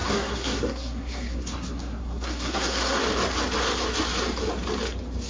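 Soft rustling and crinkling of a plastic zip-top freezer bag as hands pull out and break up pieces of red pepper.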